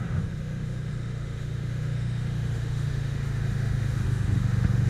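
An engine running steadily, its low hum growing gradually louder.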